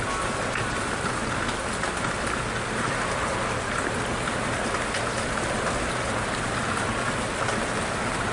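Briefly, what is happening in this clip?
Steady rain falling, an even hiss with scattered sharp little ticks of drops.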